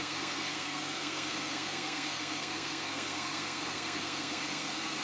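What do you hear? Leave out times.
Band sawmill running steadily with no cut under way: a constant machine drone with a hiss over it, unchanging throughout.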